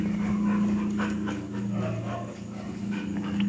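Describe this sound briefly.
A dog panting, over a steady low hum.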